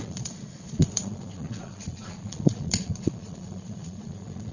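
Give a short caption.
Irregular light clicks and knocks, with a few louder knocks, as logs are arranged in a wood-burning stove that is burning poorly, over a low steady hum.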